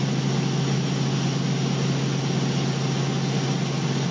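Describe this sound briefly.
Helicopter in steady forward flight heard from inside the cabin: the engine and rotor make a loud, unchanging drone with a strong low hum under a constant rushing hiss.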